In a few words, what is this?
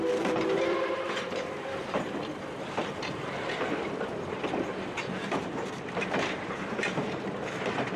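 train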